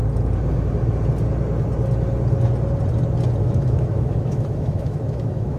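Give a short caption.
Steady engine and road drone inside the cab of a heavy vehicle on the move.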